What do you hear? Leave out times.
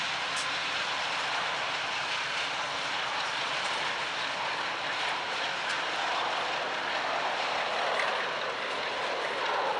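CSX diesel-electric locomotives running past close by, their engines a steady drone with a hiss of turbocharger and blower noise that grows louder as the units come alongside.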